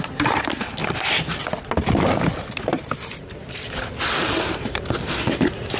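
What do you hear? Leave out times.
Hands mixing and crumbling fish bait in a steel bowl, with irregular crackling, scrunching and clicking handling sounds.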